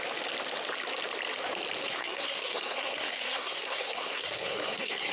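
Fountain spout sending a thin jet of water into a full stone basin, splashing and trickling steadily.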